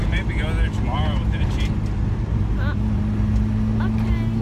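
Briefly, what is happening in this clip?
Mazda RX-7 rotary engine heard from inside the cabin while driving.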